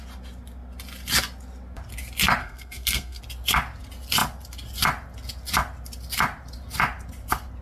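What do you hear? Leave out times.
Chef's knife chopping green onion and slicing onion on a wooden cutting board.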